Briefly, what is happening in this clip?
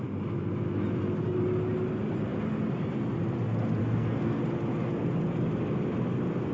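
Bangladesh Railway diesel-electric locomotive running close by as it moves past, a loud steady engine drone with a low hum.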